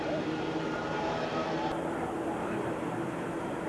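A steady engine hum that fades after about two and a half seconds, over crowd chatter.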